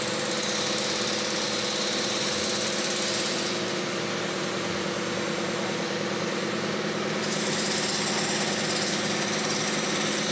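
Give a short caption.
Truck-mounted hydraulic crane's engine running steadily at a constant speed while it lowers a load.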